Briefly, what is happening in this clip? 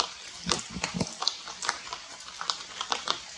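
Water dripping and pattering on rain-soaked leaves, a dense irregular crackle of small ticks.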